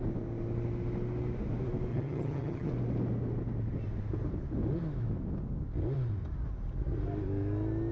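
Suzuki Hayabusa's inline-four with a loud aftermarket exhaust running under way in traffic, heard from the rider's seat with wind noise. The engine note holds steady, dips and picks up briefly a couple of times in the middle, then climbs as the bike accelerates near the end.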